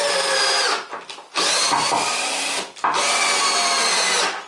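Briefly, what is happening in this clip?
Cordless drill driving screws into wood in about six short bursts, its motor whining up and down in pitch.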